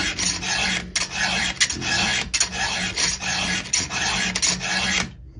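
Round file rasping across a chainsaw chain's cutter tooth in a steady series of push strokes a little under a second apart, stopping about five seconds in. The strokes file back a dented corner of the tooth.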